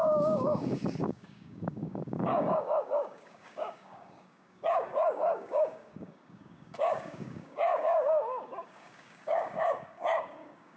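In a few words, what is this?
dog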